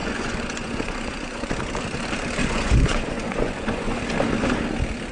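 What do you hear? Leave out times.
Mountain bike riding over a rough, stony track: steady rolling and rushing noise with the bike rattling, and a couple of sharp knocks.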